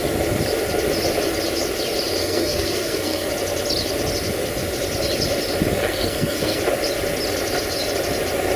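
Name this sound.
train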